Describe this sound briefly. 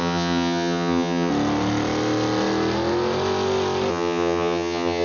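Modified four-wheel-drive pulling truck's engine running hard while hauling the sled.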